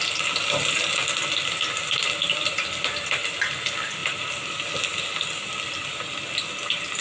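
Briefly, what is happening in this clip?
Chopped onions sizzling in hot oil in a pressure cooker, loudest as they go in and settling into a quieter, steadier sizzle with scattered crackles.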